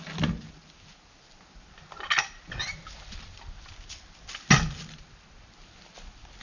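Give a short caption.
A maple log being levered up a plank ramp into a pickup bed with a steel cant hook.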